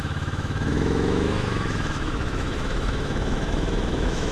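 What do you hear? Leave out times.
Motorcycle engine running at road speed with steady wind rush on the mic.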